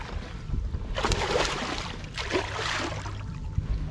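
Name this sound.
water splashing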